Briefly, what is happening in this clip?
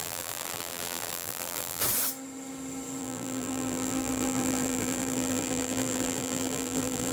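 Busellato Jet C21 CNC router's 11 kW electrospindle running with a steady whine while routing a wood panel, over the machine's constant running noise.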